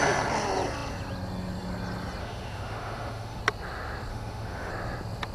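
Electric motor and propeller of an FMS P-39 Airacobra RC model plane at takeoff power, the whine rising in pitch in the first second and then fading as the plane climbs away. A sharp click comes about midway.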